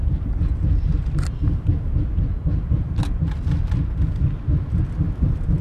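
A distant steam locomotive, a 4-4-0, working toward the listener, heard as a low, uneven rumble. Two short clicks come about a second and a half and three seconds in.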